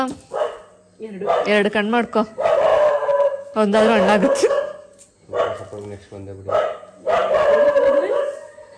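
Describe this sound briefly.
Several people talking loudly and excitedly, their voices rising and falling in pitch, in short outbursts with brief pauses between them.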